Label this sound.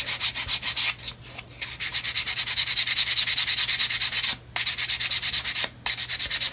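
sanding stick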